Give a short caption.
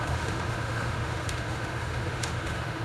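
Yogurt-based chicken soup simmering in an open steel pot: a steady low rumble with a few soft pops from the bubbling.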